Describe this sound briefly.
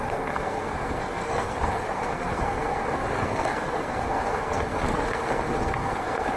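Steady rolling noise of a bicycle riding along a city street.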